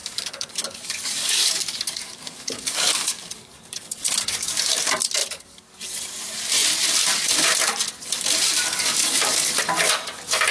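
Rustling and clicking of a plastic-sheathed wiring harness being handled and pressed against the truck frame, in uneven bursts.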